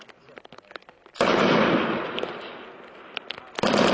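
Two short bursts of belt-fed machine-gun fire, about two and a half seconds apart, each trailing off in a long echo.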